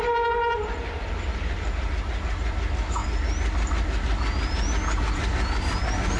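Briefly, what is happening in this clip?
Diesel-hauled Indian express train passing close at speed.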